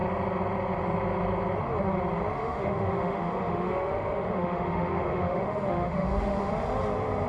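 Hexacopter's electric motors and propellers whining steadily in flight, heard from the onboard camera, with several pitches sliding up and down together in the middle as the craft manoeuvres.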